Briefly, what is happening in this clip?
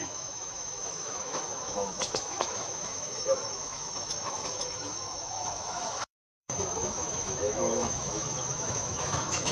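Insects buzzing in the trees, one steady high-pitched tone that holds throughout.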